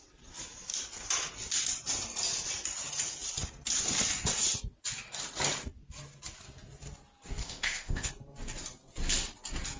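Wood fire on a hearth crackling, with dense irregular sharp snaps and pops.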